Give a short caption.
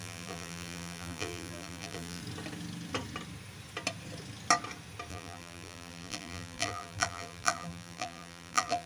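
Chopped tomatoes, onions and ginger-garlic paste being tipped from a plate into an aluminium pressure cooker.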